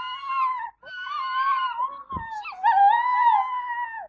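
A girl making cat-like meowing wails with her voice: three long, high-pitched calls.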